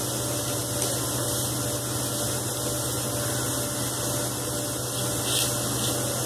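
Steady low electrical hum with a faint even hiss underneath.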